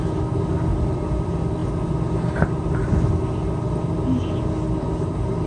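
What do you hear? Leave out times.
Steady low room rumble and hum of an indoor play area.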